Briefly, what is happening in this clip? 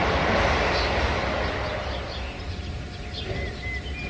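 Outdoor ambience.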